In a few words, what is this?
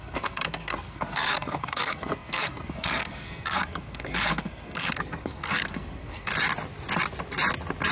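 ratchet wrench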